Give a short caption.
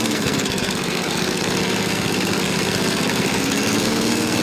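Victa Ambassador lawn mower's four-stroke Kirby-Lauson engine running steadily.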